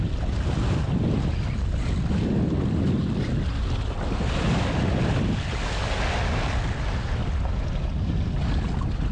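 Wind buffeting the microphone over the wash of choppy sea water around a small boat: a steady, loud rushing noise.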